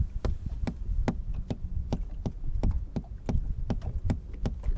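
A foot tapping steadily on the boat's floor, about two and a half dull knocks a second: the old trick of making noise on the hull to draw white bass (sand bass) under the boat and keep them there.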